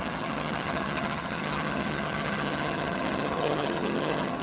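A 4x4's engine running steadily at low revs as it fords a shallow river, with the rush of the river water and splashing from the wheels.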